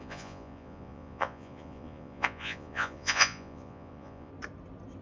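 Light, scattered wooden clicks and knocks, about nine in all, as small hardwood bench-dog parts are handled and fitted together by hand.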